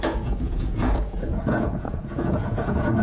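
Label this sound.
hand tool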